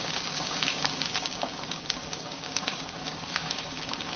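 Chopped onions and spices frying and sizzling in a nonstick frying pan, with short clicks and scrapes of a spatula stirring them.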